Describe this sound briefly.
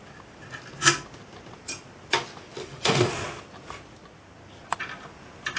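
Scattered light clicks and taps of small metal parts being handled: screws and nuts fitted by hand and with a small screwdriver on a model steam traction engine, with three louder knocks spread through.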